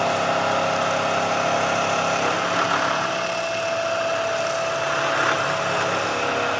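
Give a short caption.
CNC milling machine cutting metal at 2,000 RPM, its spindle motor running at about full load.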